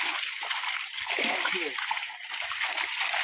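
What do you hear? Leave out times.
Constant splashing of water from a netful of fish thrashing in shallow pond water, inside a drawn-up seine net.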